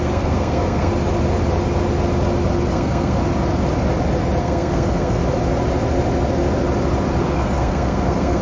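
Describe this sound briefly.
Large in-line diesel main engines of a cruise ship running in their engine room: loud, steady machinery noise with a constant hum and hiss that never changes.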